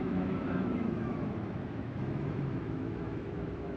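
Crowd of spectators cheering, with shouting voices over the noise of a cycle race, as mixed in an anime soundtrack.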